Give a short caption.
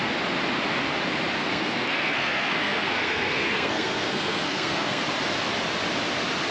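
Steady rush of the Velo de Novia waterfall, running with heavy rainy-season flow.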